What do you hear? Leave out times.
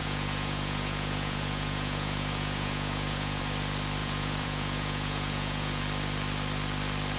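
Steady static hiss with a low electrical hum underneath: background noise of the recording, with no speech.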